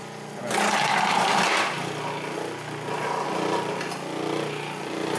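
Cuisinart DFP-14BCN food processor running with a steady motor hum. Twice, about half a second in and again near the end, there is a loud burst of about a second as a carrot is pushed down the feed tube and cut by the 6mm slicing disc.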